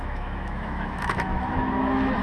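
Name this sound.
car engine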